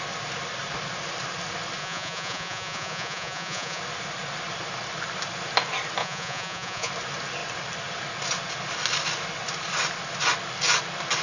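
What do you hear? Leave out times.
Bacon sizzling steadily in a Lodge cast-iron skillet.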